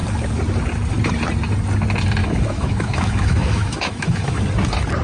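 Wind rumbling on the microphone aboard a small open fishing boat, with water moving against the hull and a few light knocks.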